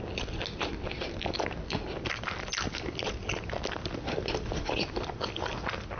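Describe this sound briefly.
Close-miked chewing and biting of a bread sandwich with lettuce: soft wet chewing broken by frequent sharp crunches and mouth clicks, a few of them louder.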